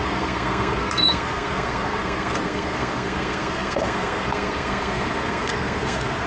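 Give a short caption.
A lidded pot of vegetables simmering on a burner, giving a steady hiss.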